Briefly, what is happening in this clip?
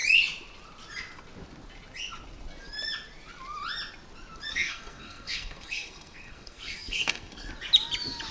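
Japanese macaques calling: many short coo calls, each arched in pitch, overlapping throughout.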